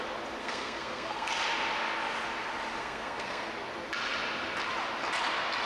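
Ice hockey play: several sharp clacks of sticks and puck, with stretches of skates scraping across the ice.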